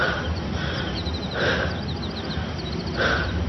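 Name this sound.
breathing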